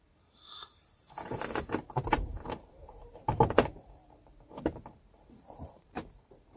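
Rustling and a run of sharp knocks and clicks inside a truck cab, picked up by a phone's microphone: a busy stretch with the loudest knocks about three and a half seconds in, then a few scattered taps.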